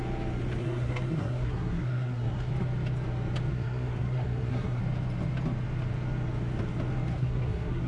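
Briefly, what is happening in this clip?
The 130-horsepower McCormick MC130 tractor's diesel engine is running at a steady, even drone under load, heard from inside the cab as it pulls a 32-disc harrow through dry soil.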